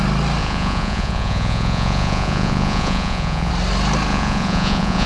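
Polaris Scrambler ATV engine running while the quad is ridden slowly over rough ground, its pitch wavering slightly as the throttle is worked unevenly.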